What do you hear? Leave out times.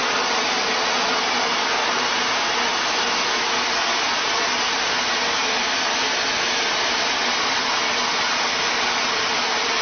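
Steady rushing hiss, even and unchanging, with a faint low hum beneath it.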